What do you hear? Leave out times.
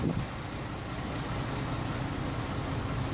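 A 2006 GMC C8500 dump truck's 7.8-litre inline-six diesel idles steadily while the hydraulic hoist lowers the raised steel dump bed.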